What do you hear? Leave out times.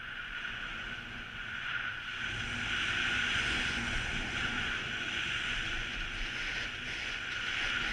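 Snowboard sliding and carving down a groomed piste: a steady rushing scrape of the board on packed snow mixed with wind on the helmet camera. It starts quietly with a few light knocks.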